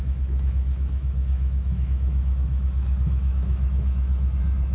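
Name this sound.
diesel locomotive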